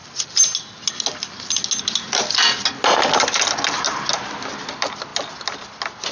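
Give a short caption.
Locking pliers and a metal hose clamp clinking and rattling as the intercooler hose is worked off its pipe.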